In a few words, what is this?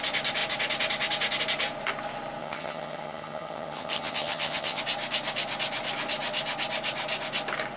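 sanding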